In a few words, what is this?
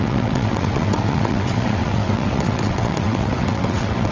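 drawing tool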